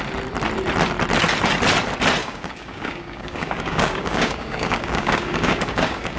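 Metal wire shopping cart rolling across a hard store floor, its wheels and basket rattling with irregular clatters.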